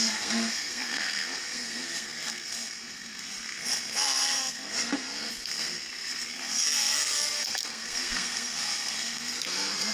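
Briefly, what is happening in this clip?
Motocross bike engine revving up and down as the rider accelerates and backs off, heard from on board with wind noise. A few sharp knocks stand out.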